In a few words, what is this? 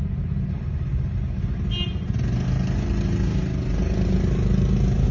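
traffic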